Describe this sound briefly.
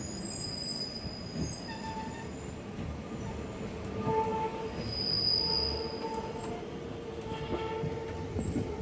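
Bernina Express narrow-gauge train running on a tight curve, heard from on board: a steady rumble of wheels on rail with intermittent high-pitched wheel squeal.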